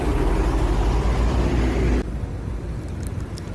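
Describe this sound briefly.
City bus engine and road traffic close by.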